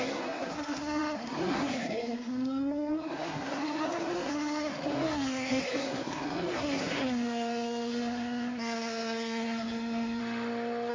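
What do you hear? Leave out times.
Super Formula single-seater race cars' turbocharged four-cylinder engines at racing speed, revving up hard through quick upshifts, each rise cut off by a sudden drop, with falling pitch on downshifts in the first part.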